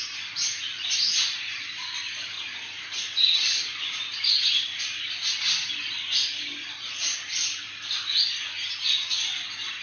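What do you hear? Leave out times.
Budgerigars chattering and warbling, a dense run of short, high, overlapping squawks and chirps from several birds.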